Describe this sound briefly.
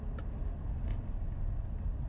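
Car engine and tyre rumble heard from inside the cabin while driving slowly on snowy streets.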